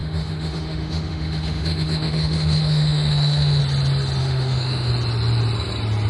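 Modified farm pulling tractor's diesel engine running flat out as it pulls the weight-transfer sled, belching black smoke. Its pitch sinks slowly as the load builds and pulls the engine down. A steady high whine rides over it.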